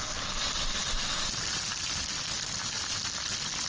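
Bacon and sausages frying in oil in a Jetboil camping skillet: a steady sizzle with fine crackles and pops.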